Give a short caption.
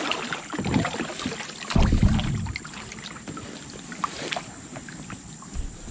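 Kayak paddles dipping and splashing in calm water.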